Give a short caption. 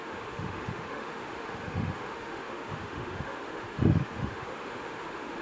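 A steel spoon stirring chicken curry in a stainless steel pressure cooker over a steady hiss, with a few dull knocks.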